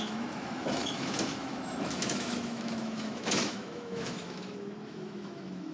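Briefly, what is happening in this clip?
Diesel engine of a New Flyer D40LF city bus heard from on board, its note rising and falling as the bus speeds up, shifts and slows.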